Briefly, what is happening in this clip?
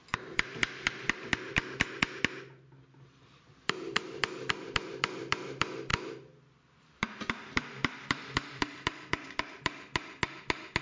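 Cordless impact driver backing out the crankcase-cover bolts of a Briggs & Stratton single-cylinder engine, run in a string of short bursts.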